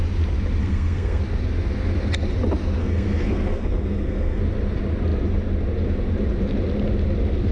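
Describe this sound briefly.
Wind buffeting a GoPro's microphone on a moving bicycle: a loud, steady rumble, with road and traffic noise underneath.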